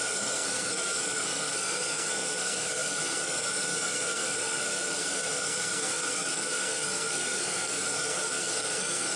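Electric balloon inflator running steadily, a constant whine over rushing air, as the row of latex balloons fills.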